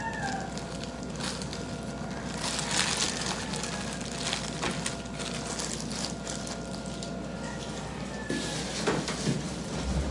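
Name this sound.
rooster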